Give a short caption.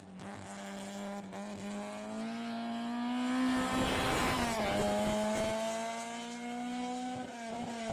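Race car engine running hard up a hillclimb, its pitch climbing and dropping again and again as it revs through the gears. It is loudest.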